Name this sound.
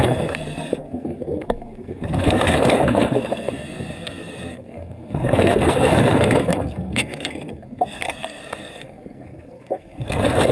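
diver breathing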